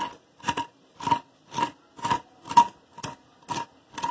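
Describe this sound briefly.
Metal fork tapping and pressing crisp deep-fried cauliflower florets.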